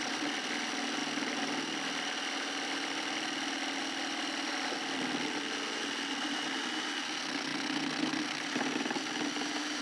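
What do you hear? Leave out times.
Cordless drill-driver running steadily under load, grating the kernels off a corn cob.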